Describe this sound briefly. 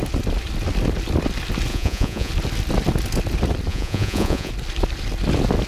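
Wind buffeting the microphone of a GoPro action camera on a moving mountain bike: a loud, steady low rumble.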